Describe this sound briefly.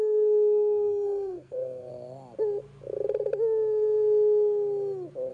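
Barbary dove (puter) cooing repeatedly.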